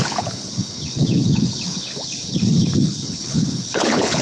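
A hooked fish thrashing and splashing at the water's surface beside a kayak, in irregular bursts, with one sharp sound about four seconds in.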